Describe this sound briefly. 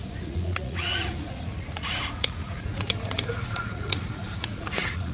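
Birds chirping now and then over a faint low hum, with scattered small sharp clicks.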